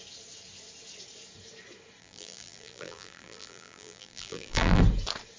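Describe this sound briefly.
Tap water running into a washbasin as a steady hiss.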